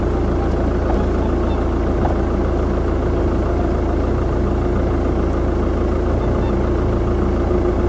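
Car engine idling: a steady low hum with a constant mid-pitched drone over it, unchanging throughout.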